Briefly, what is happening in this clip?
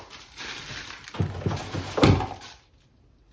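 Unpacking noise: plastic bags and cardboard packaging rustling as they are handled, broken by several sharp knocks and thuds as items are set down on the wooden floor.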